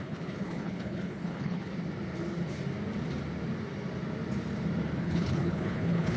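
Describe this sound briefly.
Interior ride noise of a Scania Citywide 12 LF CNG city bus: steady low engine hum over road rumble.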